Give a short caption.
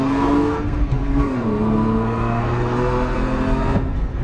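BMW E46 330i's engine accelerating through the gears.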